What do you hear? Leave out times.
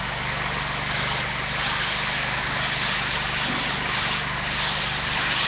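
A vehicle engine running steadily at idle.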